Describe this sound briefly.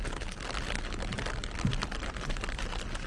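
Steady rain falling, an even hiss thick with small drop ticks, with a few soft low knocks scattered through it.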